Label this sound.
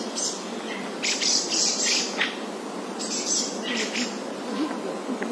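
bird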